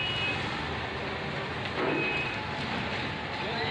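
Busy street ambience: steady traffic noise with indistinct voices, and a couple of brief high tones near the start and about two seconds in.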